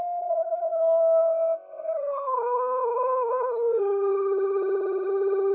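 A dog howling: one long, loud note that drops in pitch in two steps, about two and three and a half seconds in.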